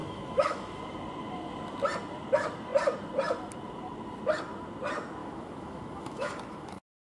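A dog barking in an uneven series of short barks, a few in quick succession, over a steady hum. The sound cuts out for about a second near the end.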